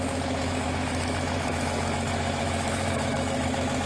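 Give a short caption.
Turbo-diesel engine of a Chevrolet Nova drag car running at low speed on the line, a steady low drone.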